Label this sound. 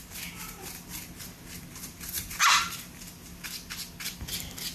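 cockatiel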